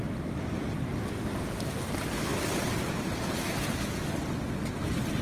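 Sea waves washing and splashing against the pier pilings, with wind rumbling on the microphone. The wash swells to a louder hiss in the middle.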